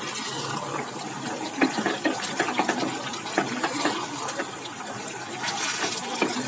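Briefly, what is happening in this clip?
Wooden spatula stirring chicken pieces in thick curry gravy in a steel pot: soft wet squelching and sloshing, with scattered small knocks of the spatula against the pot.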